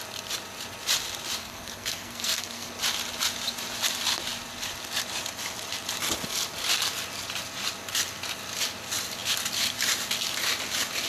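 Whitetail buck walking through dry leaf litter: irregular crunching and rustling of its steps, with a few sharper cracks in the first half.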